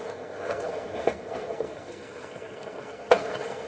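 Pork and bok choy stir-fry sizzling in a metal pot while being stirred with a wooden spoon, with a few sharp knocks of the spoon against the pot, the loudest a little after three seconds in.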